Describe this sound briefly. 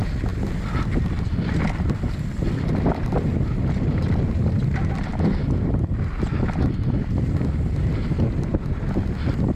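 Wind buffeting the microphone of a camera on a mountain bike descending a dirt singletrack, over a steady rumble of tyres on dirt and rock. Frequent short knocks and rattles come from the bike jolting over the rough trail.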